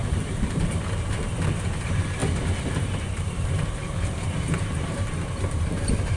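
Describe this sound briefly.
Open-sided tourist tram riding along, heard from a passenger seat: a steady low rumble with light rattling and small knocks from the body.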